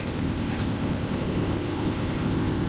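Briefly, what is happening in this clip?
A steady low mechanical hum, like a small engine or motor running.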